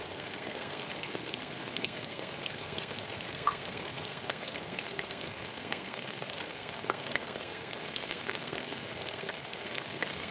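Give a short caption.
Steady rain falling on a garden pond: an even hiss of rain with many irregular sharp splashes of single drops hitting the water.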